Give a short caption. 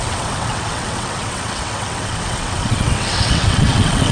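A man sniffing the aroma of a glass of beer held to his nose.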